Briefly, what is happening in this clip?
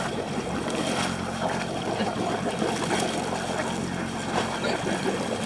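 A boat's engine running steadily, with water sloshing against the hull.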